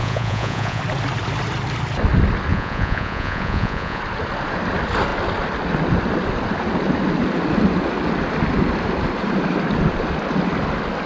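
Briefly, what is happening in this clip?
Shallow rocky stream running.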